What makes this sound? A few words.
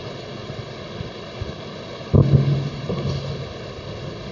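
microphone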